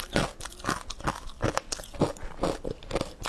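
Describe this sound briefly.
Matcha-powdered shaved ice being bitten and chewed.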